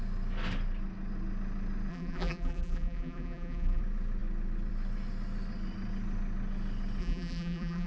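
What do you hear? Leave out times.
JCB 3CX backhoe loader's diesel engine running steadily, with a few sharp knocks.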